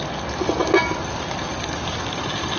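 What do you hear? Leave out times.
Sliced potatoes frying in a covered steel pan over a wood fire, a steady low sizzle broken by a few sharp clicks, two of them louder.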